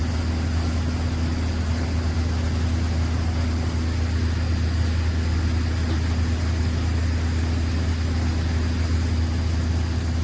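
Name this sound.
engine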